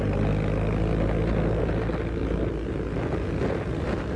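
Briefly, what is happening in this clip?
Honda PCX 150 scooter's single-cylinder engine running at riding speed under a steady low rumble of wind and road noise.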